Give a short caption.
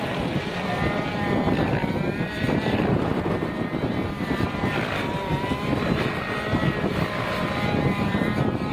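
Petrol-engined Wiplash model helicopter with a rotor of about 1.7 m flying aerobatics: the engine and rotor blades run continuously, their pitch swinging up and down again and again as the helicopter manoeuvres and passes back and forth.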